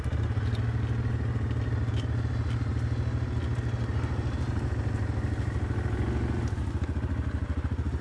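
Yamaha 700 ATV's single-cylinder engine running steadily, with scattered light clicks and clatter over it.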